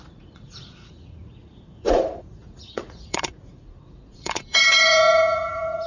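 Knife clinking against a metal serving tray and china plates: a few sharp clicks and knocks, then one strike that rings out for about a second and a half.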